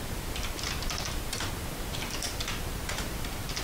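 Typing on a computer keyboard: an irregular run of about a dozen faint key clicks, some in quick clusters with short pauses between, as short terminal commands are entered.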